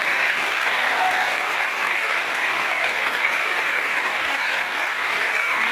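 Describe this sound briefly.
A large audience applauding steadily, a dense, even clapping that neither builds nor fades.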